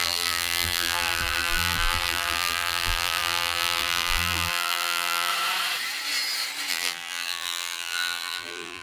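Cordless jigsaw cutting a construction-grade treated-lumber stair tread: the blade runs steadily for about six seconds, then in shorter, uneven passes until it stops near the end.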